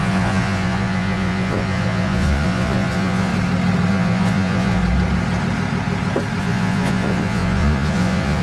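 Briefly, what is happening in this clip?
Diesel pickup truck idling steadily close by, a continuous low engine hum.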